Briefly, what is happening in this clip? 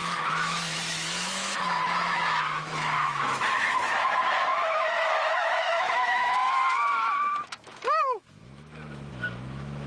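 Nissan 240SX's turbocharged engine held at steady high revs through a drift, heard from inside the cabin, with tyres squealing and skidding.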